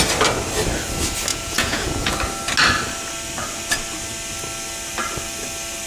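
Bench-mounted lever-action hand shear cutting thin sheet metal: a few quiet snips and clicks, the loudest about two and a half seconds in, after which the cut metal rings faintly for a few seconds.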